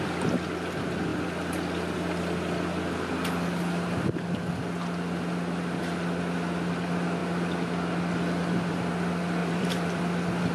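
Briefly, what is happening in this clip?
A steady low motor hum runs throughout, with water sloshing and splashing as a crowd of nurse sharks thrashes at the surface.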